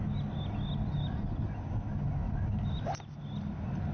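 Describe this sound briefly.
A 3-wood striking a golf ball off a tee.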